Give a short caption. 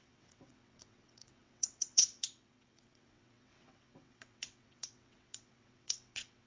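Small slotted screwdriver prying and picking support material out of a 3D-printed plastic part.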